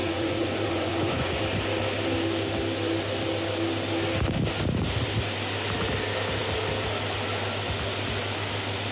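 Steady room hiss and a constant low hum picked up by a phone microphone. Faint sustained tones from the TV stop about halfway through, followed at once by a short cluster of low thumps.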